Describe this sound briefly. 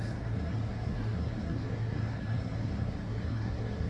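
Scania K230UB bus's rear-mounted five-cylinder diesel engine idling steadily, heard from inside the passenger cabin while the bus stands still.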